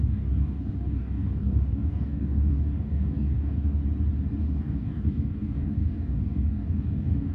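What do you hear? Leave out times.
Steady low rumble inside a moving passenger train car as it rolls along the track.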